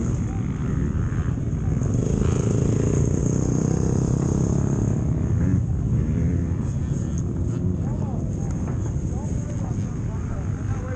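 Yamaha motocross bike's engine running steadily at low revs as the bike rolls slowly along.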